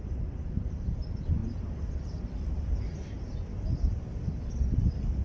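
Steady low rumble of wind on the microphone, with scattered faint, high, short chirps over it.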